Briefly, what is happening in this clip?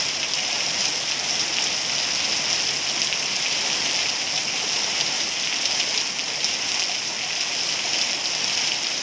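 Heavy rain falling, a dense, steady hiss.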